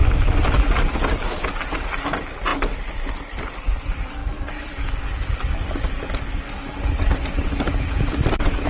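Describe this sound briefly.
Mountain bike riding down a rocky trail: wind buffeting the microphone, with scattered knocks and rattles from the tyres and bike over rock.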